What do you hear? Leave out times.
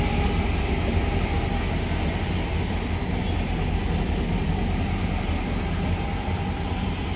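EMD diesel-electric locomotive engine idling with a steady low rumble.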